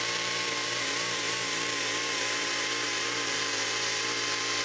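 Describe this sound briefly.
Super modified four-wheel-drive pulling truck's engine at full throttle under load.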